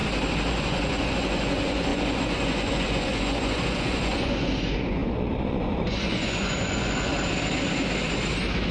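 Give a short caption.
Sandblasting: a steady, loud rush of abrasive grit blasting from the nozzle against the boat's hull, stripping old paint and rust, over the steady drone of the air compressor.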